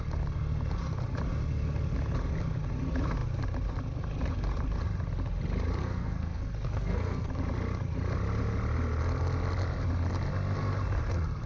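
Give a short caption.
Honda CRF dirt bike engine, heard close from the bike itself, revving up and down through the ride, with frequent knocks and rattles over the rough track.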